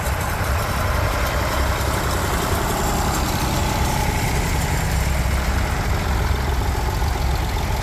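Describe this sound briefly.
A heavy engine running steadily at a low, even pace.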